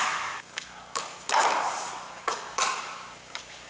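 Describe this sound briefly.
A basketball bouncing on a hardwood gym floor, echoing in the hall.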